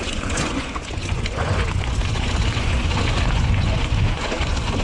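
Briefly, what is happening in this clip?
Wind rumbling over an action camera's microphone as a mountain bike rolls downhill on a rough trail.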